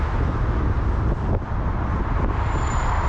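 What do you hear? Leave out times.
Car driving on a city road: a steady low rumble of engine and tyre noise.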